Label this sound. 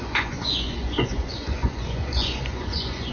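bird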